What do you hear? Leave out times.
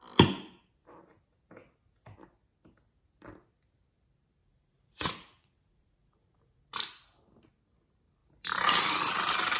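A liquid-filled rubber balloon rubbed and squeezed in the hands, squeaking and crinkling, with one sharp loud click. Two sharp snips follow as scissors cut the balloon's tip.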